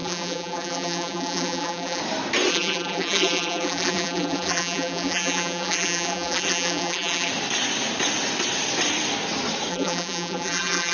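Metal-workshop din: repeated hammer blows and clanging on steel over a steady machinery noise, heavier from about two and a half seconds in. Near the end there is a brief metallic ringing.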